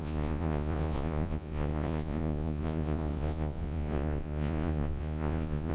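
Wind buffeting the microphone on a small open boat under way, over a steady low outboard-engine hum, with water splashing against the hull.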